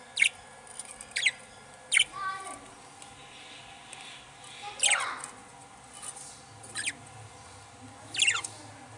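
Budgerigars chirping in a nest box: about seven short, steeply falling chirps at uneven intervals, the loudest about five and eight and a half seconds in.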